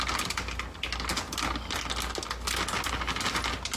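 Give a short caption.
Hot butter crackling and spattering in a pot as crawfish tails are poured in from a plastic bag, a dense run of small pops.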